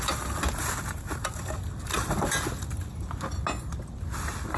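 Scattered metallic clanks and knocks as the cast-iron block of an air-cooled Wisconsin V4 engine is tipped over and tools are moved about. The loudest knock comes about three and a half seconds in.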